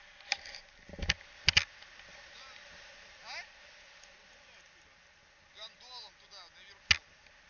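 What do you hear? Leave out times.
Wind and airflow noise on the camera of a tandem paraglider in flight, with faint, indistinct talk and a few sharp knocks on the camera mount.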